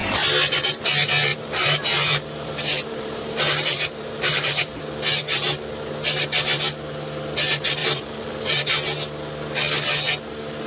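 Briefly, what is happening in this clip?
Stainless steel pipe grill work pressed again and again against an electric motor's spinning cloth buffing wheel, loaded with polishing compound, giving a repeated rasping, rubbing hiss over a steady motor hum. This is the buffing stage that brings the dull pipe to a shine.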